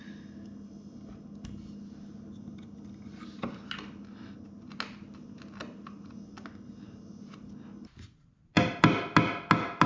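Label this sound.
chisel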